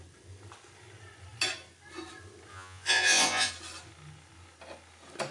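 Metal clicks and clinks from a small bandsaw's blade guide assembly being loosened and shifted by hand with a hex key. A loud clinking cluster comes about two and a half seconds in, with single clicks before and after it.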